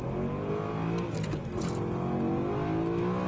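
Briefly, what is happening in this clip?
BMW M3 E92's V8 engine at full-throttle acceleration, heard from inside the cabin.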